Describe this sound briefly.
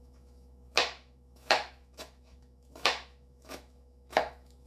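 Chef's knife chopping peeled garlic cloves on a plastic cutting board.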